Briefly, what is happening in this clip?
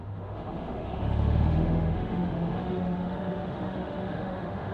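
Škoda 706 RTO vintage bus's straight-six diesel engine running as the bus drives past.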